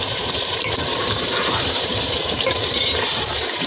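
Onion-tomato masala sizzling in hot oil in a metal pot while being stirred with a wooden spoon, a steady frying hiss with a couple of light clicks of the spoon against the pot.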